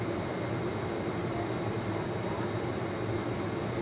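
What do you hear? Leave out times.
Steady cabin noise inside a Boeing 767-300ER airliner on approach: an even rush of engines and airflow with a faint steady hum beneath it.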